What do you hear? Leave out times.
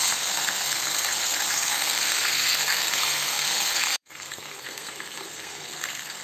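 Masala-coated quail pieces frying in hot oil in a frying pan: a loud, steady sizzle.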